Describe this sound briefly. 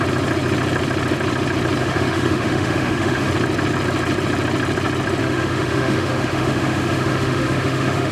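A C-47's Pratt & Whitney R-1830 fourteen-cylinder radial engine idling steadily without its cowling, on a warm-up run after its first start of the season.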